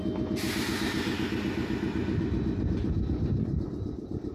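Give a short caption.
Red Meitetsu electric commuter train standing at the platform, its underfloor equipment running with a fast, steady pulsing drone.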